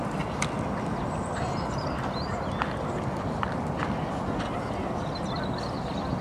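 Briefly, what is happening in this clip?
Pony's hoofbeats at a canter on the sand arena, faint against a steady outdoor background hiss.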